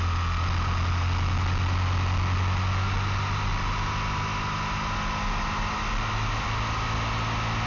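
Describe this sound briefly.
Motorcycle engine running at speed on track, heard from a camera mounted by the front wheel, with rushing wind and tyre noise over it. It is loud and steady, its pitch shifting a few times as the throttle and revs change.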